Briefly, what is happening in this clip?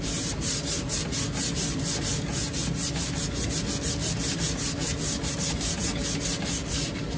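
Sandpaper rubbed by hand in quick back-and-forth strokes along a wooden shovel handle, stripping off the old varnish. There are brief pauses a few times.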